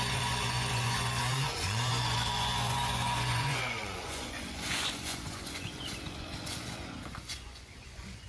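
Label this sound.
engine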